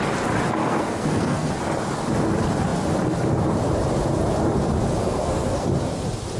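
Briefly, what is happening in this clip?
Thunder.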